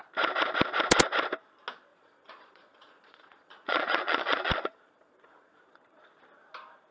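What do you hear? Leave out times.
Airsoft guns firing on full auto.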